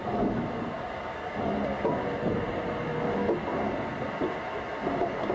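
Baldwin 2-8-0 steam locomotive close by with steam up, giving uneven puffs and hiss, with a steady tone held for about a second and a half in the middle.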